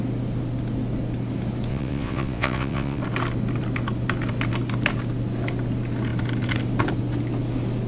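Typing on a computer keyboard: quick runs of keystrokes from about two seconds in to about six and a half seconds in, over a steady low hum.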